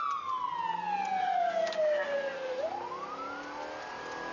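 Police siren on its wail setting: one long slow fall in pitch, then a quick sweep back up about three seconds in, holding high near the end.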